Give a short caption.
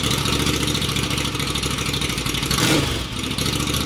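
Ducati Scrambler Cafe Racer's air-cooled L-twin idling loudly through a short aftermarket shorty exhaust fitted with a baffle insert.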